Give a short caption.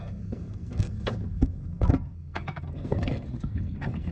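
A run of irregular, sharp metallic clicks and light knocks, from hands and tools working around an engine, over a steady low hum.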